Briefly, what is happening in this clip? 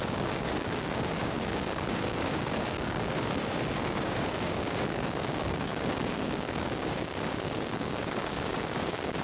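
Racing vehicle running at speed: a loud, steady wash of engine and wind noise, with wind buffeting the microphone.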